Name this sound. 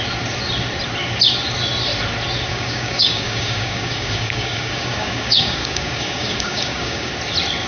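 bird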